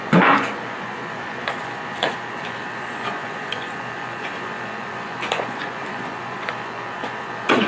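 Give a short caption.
Split pecan logs being knocked together and set down in a steel smoker firebox: a few sharp wooden knocks and clunks.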